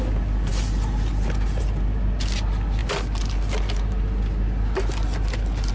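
Cardboard box flaps and packaging handled, giving scattered scrapes and short clicks, over the steady low hum of the truck's idling engine.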